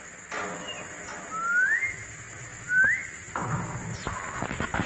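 Caged parakeets calling: two clean rising whistle calls about a second apart, then a quick run of sharp clicks and taps near the end.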